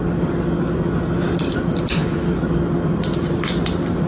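A handful of small, sharp metallic clicks, the loudest about two seconds in, as a Torx driver bit is swapped into a screwdriver and fitted to the knife's screws. They sit over a low steady hum.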